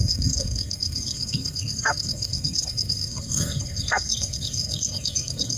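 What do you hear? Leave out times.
Steady pulsing trill of crickets or other insects.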